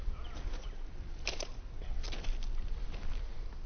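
Footsteps on a crushed-stone gravel path, a few sharp steps about one and a half seconds in and again just past two seconds, over a steady low rumble.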